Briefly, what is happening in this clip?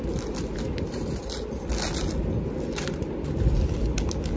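Small metal jewelry findings clinking and rattling as they are handled and sorted by hand, with many scattered sharp clicks over a steady low background rumble.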